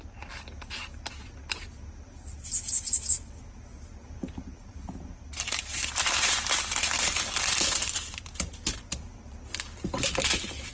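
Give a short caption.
Small plastic zip bags of diamond-painting drills crinkling and rustling in irregular bursts as a strip of them is handled and torn apart. A single short knock sounds late on.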